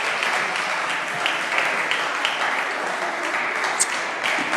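Audience applauding steadily, a dense patter of many hands clapping, with one short high-pitched sound about four seconds in.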